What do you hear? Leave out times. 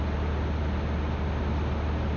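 Steady drone of a single-engine Cessna's engine and propeller in flight, heard inside the cabin: a strong low hum under an even rushing noise, unchanging throughout.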